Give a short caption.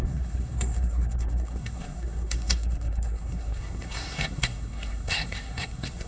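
Small metal parts clinking and tapping as steel bar studs are threaded into a chainsaw crankcase, in scattered single clicks.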